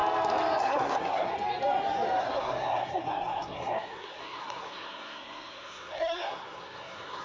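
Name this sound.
baseball bat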